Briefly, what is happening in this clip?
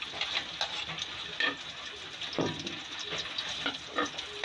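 Chopped garlic sizzling in hot oil in a metal wok.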